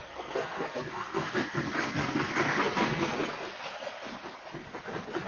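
Freight train hopper cars rolling past: a continuous roar of steel wheels on rail that swells and fades in loudness.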